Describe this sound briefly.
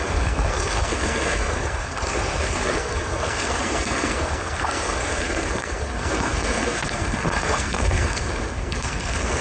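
Small waves lapping at a stony river shore, with wind rumbling on the microphone.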